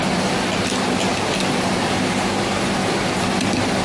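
Light metallic clicks of chainsaw chain links and a screwdriver tip tapping against the guide bar as the chain is worked into the bar, a few scattered ticks with a sharper one near the end, over a steady background hiss.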